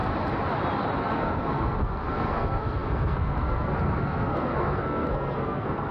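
Six Blue Angels F/A-18 Hornet jets passing overhead in formation: steady, loud jet engine noise with a thin steady whine above it.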